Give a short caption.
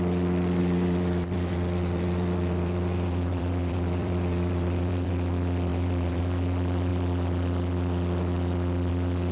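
Cabin noise of a de Havilland Canada DHC-6 Twin Otter in flight.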